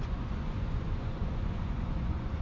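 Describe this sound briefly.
Steady traffic and road noise with a low wind rumble on the microphone while riding an e-bike in the cold.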